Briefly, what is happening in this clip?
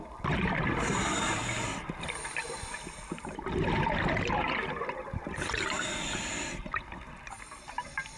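A scuba diver breathing through a regulator underwater.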